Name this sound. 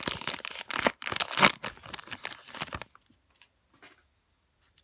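card pack wrapper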